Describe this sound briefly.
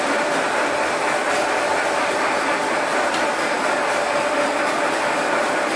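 Polypropylene filament production line running: a steady mechanical din with a constant hum from its motors and roller stands. A few sharp clicks break through.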